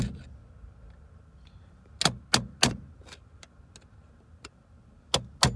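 Hammer striking the end of a flat-head screwdriver set in a groove on the head of a security bolt on a Honda ignition switch clamp, knocking the bolt around to unscrew it. About nine sharp metal clinks, three in quick succession a little after two seconds in and two more near the end.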